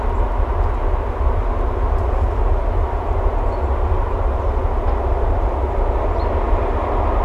Vyžuonos, Lithuania, woodcutters tractors
heavy woodcutters machinery...sounds like alien beast in the forest
Utenos apskritis, Lietuva, 11 October 2021, ~18:00